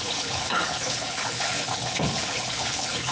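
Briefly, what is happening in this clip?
Kitchen sink tap running, a steady rush of water.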